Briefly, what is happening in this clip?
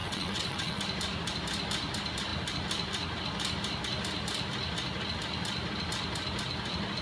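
Battery-driven DC electric motors and the crank-and-flywheel linkage of a homemade magnet engine rig running.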